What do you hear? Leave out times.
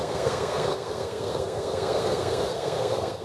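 Storm surf breaking on a pebble beach.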